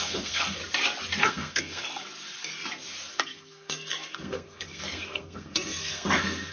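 Long steel ladle stirring thin, watery pea dal in an aluminium kadai, scraping and clicking against the pan over a steady sizzle from the hot pan.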